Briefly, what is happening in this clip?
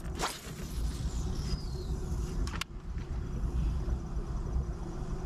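Rod and reel being cast and worked from a boat: a swish and a few sharp clicks over a steady low rumble with a faint hum.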